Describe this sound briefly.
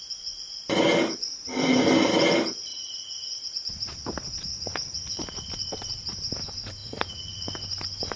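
Steady high chirring of crickets.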